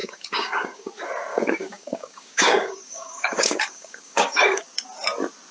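Someone slurping soup from a bowl in a series of short, irregular sips.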